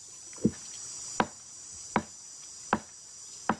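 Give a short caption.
Blade chopping into wood up in a tree.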